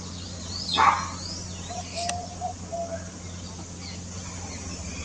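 A dog barking twice, about a second apart, over faint high bird chirps and a low steady hum.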